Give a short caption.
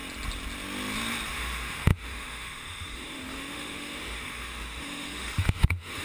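Enduro motorcycle engine heard from the rider's own bike, revving up and down as it is ridden over a rough dirt trail.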